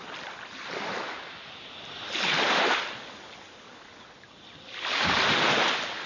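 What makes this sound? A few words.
ocean waves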